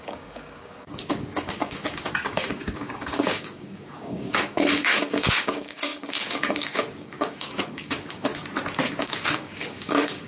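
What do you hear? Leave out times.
Slime being squeezed and kneaded by hand, giving dense, irregular crackling and popping clicks.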